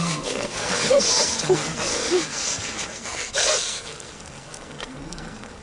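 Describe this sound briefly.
A struggle on the ground.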